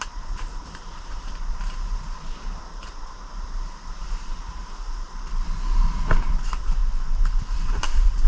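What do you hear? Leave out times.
Rustling, scraping and crackling from someone moving and handling gear inside a fabric ice-fishing shelter.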